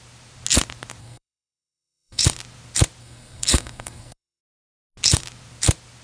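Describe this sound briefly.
Disposable cigarette lighter being flicked again and again.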